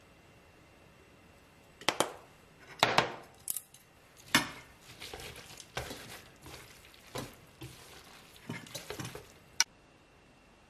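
Cooking chopsticks and a wooden spatula stirring and tossing glass noodles and vegetables in a frying pan. It is a string of knocks and scrapes against the pan that starts about one and a half seconds in, is loudest in the first few strokes, and ends with a sharp tap.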